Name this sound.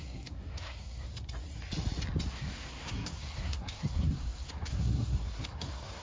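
spray can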